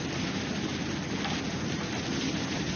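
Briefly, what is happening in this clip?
Engine-driven concrete machinery running steadily while wet concrete slides down a corrugated metal sheet chute.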